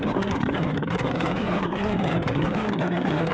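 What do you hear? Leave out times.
Motorcycle riding at road speed, heard from a camera mounted on the bike: steady, very loud wind rushing over the microphone, with the engine's low running sound underneath.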